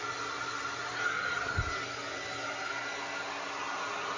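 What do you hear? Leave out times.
Conair hand-held hair dryer running steadily: rushing air with a constant high whine.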